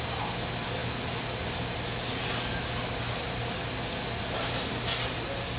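Steady hum of a commercial kitchen exhaust hood and ventilation fan, with a few light clinks of kitchen utensils or dishes about four and a half seconds in.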